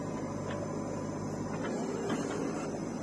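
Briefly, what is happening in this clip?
JCB 3DX backhoe loader's diesel engine running steadily as the backhoe digs and swings, with several sharp knocks from the arm and bucket.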